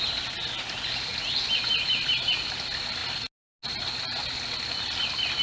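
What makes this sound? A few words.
bird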